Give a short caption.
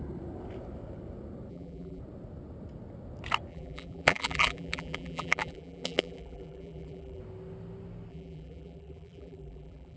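Low rumbling handling noise from a camera being carried and moved about.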